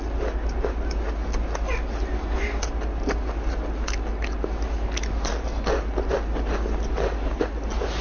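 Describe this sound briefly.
Close-up biting and chewing of chocolate bars: soft crunches and small clicks from the mouth throughout.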